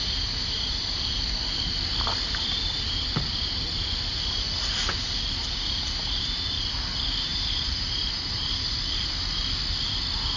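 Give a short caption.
Crickets chirping steadily at night: a high chorus with regular, evenly repeating pulses over a constant trill, above a low background rumble.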